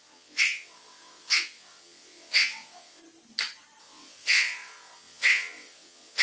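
Finger snaps at a steady pace of about one a second, seven in all, keeping time during a hypopressive breath-hold.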